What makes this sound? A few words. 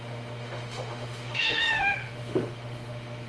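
cat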